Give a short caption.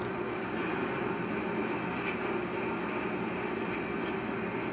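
A steady mechanical drone, like a fan or machine running.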